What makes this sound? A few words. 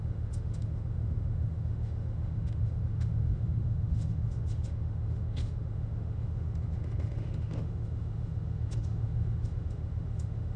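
fishing reel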